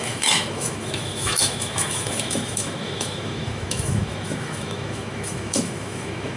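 Hands tucking a damp cloth towel around a plastic bowl of dough: faint handling with a few sharp light clicks of fingers and jewellery against the bowl, the loudest about half a second in.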